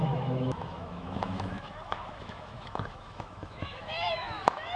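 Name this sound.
field hockey match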